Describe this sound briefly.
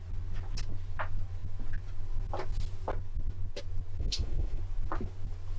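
Loud, steady low rumble with about a dozen short, sharp knocks and creaks scattered through it, typical of someone stepping and moving along attic plywood boards and timber framing.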